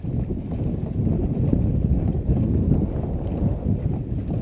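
Wind noise on the microphone over water rushing past a dragon boat being paddled at speed, a steady low noise throughout.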